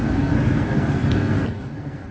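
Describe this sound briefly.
A pot of chicken tahri boiling hard on the stove: a steady bubbling hiss over a low hum.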